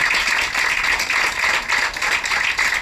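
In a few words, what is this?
applause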